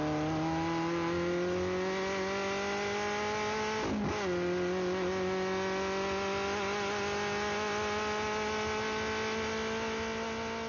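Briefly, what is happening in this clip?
Four-cylinder race car engine at high revs, heard on board.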